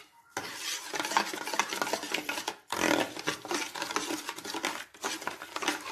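Metal spoon stirring carrot juice in a steel bowl, scraping and clinking against the bowl's sides. It starts about half a second in and goes on with two brief pauses.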